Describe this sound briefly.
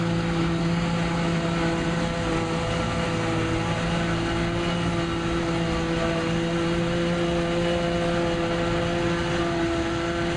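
A New Holland TM tractor running steadily under load, powering a JF trailed forage harvester as it chops grass and blows it into a silage trailer, with the trailer tractor running alongside. The sound is a steady machine drone with several held tones.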